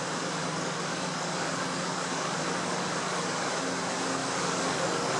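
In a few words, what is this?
machinery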